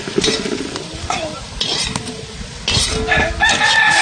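A metal spatula clatters and scrapes in an iron kadai while oil sizzles. Near the end a rooster crows, one long call.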